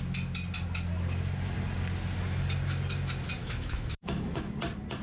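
Metal tools clicking and clinking against a truck's wheel over a steady low engine hum. After an abrupt break about four seconds in, quick, even metallic clicks, about four or five a second, of a hand tool working at the wheel hub.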